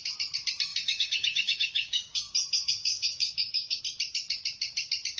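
Caged cendet (shrike) singing a fast, even run of sharp high-pitched notes, about eight a second, with a brief break about one and a half seconds in.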